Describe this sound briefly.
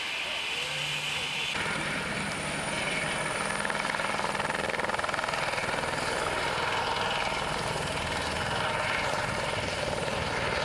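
Small turbine helicopter with a fenestron (shrouded) tail rotor, lifting off from the grass and flying away low.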